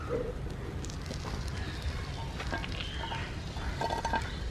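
Prawn and vegetables sizzling steadily on a hot griddle, with a few light clicks of steel tongs against a plate near the end as the grilled prawn is lifted off.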